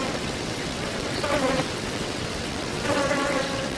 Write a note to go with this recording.
Recording in a small meadow and a fly became enamored with the mics. WLD 2013